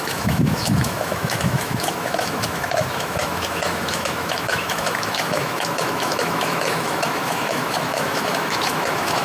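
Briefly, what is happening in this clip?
A Rottweiler chewing and crunching a large raw beef bone.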